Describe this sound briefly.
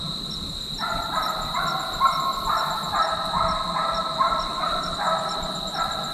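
A pack of hunting hounds baying in the distance, several dogs calling over one another in long bouts with short pauses between.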